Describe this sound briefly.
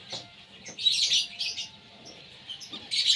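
Whistling ducks and their ducklings calling: a steady stream of short, high chirps and whistles in irregular bursts.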